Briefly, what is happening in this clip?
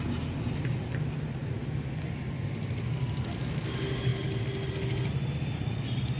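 Street traffic noise: a steady low engine rumble from vehicles on the road.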